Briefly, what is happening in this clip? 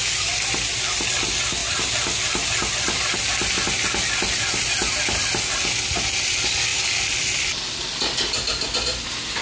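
Chicken tenders pan-searing in a skillet, a steady sizzle.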